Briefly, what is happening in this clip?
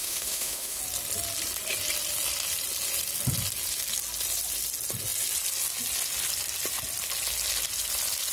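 Lentil-batter pumpkin-flower fritters frying in hot oil in a steel kadai: a steady sizzle, with a few short knocks of a steel spatula turning them.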